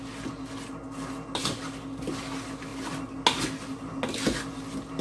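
Sliced apples being tossed by hand in a mixing bowl with sugar and spices: soft, irregular squishes and rustles, over a steady low hum.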